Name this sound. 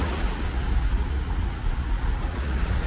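sea waves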